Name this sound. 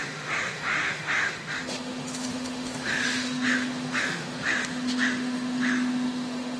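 bird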